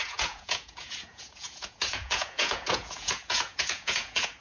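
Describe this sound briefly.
Deck of oracle cards being shuffled by hand.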